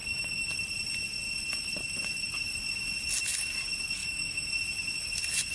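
Broad-bladed kitchen knife chopping tomato and then culantro leaves on a wooden chopping block: irregular knocks of the blade on the board, in quicker runs about three and five seconds in. A steady high-pitched whine runs beneath.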